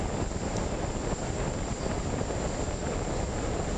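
Steady wind rushing over the microphone of a gliding fixed-wing RC plane's onboard camera, with a faint, high, steady whine under it.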